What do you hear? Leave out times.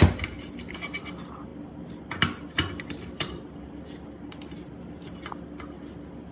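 Hand work on the old water pump's parts: a few scattered, sharp knocks and clicks, six or so with short gaps between them, over a steady high-pitched chirring of crickets.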